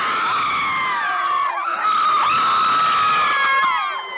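Several young people screaming over one another: long high-pitched held screams and falling shrieks, with brief breaks about one and a half seconds in and near the end.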